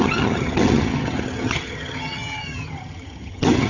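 Aerial firework shells bursting overhead: three sharp bangs, the last and loudest near the end. Between the bangs a high, wavering wail rises and falls.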